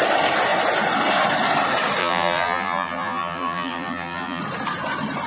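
Rice combine harvester running steadily as it cuts through standing rice, its engine and machinery making a continuous mechanical drone. It eases off a little after about three seconds.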